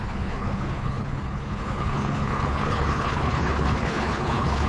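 Street traffic: the steady rumble and tyre noise of cars on the road, growing a little louder in the second half as a vehicle comes by.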